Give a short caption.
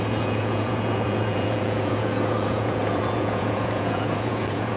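Boat engine running steadily: a constant low hum with an even wash of noise over it.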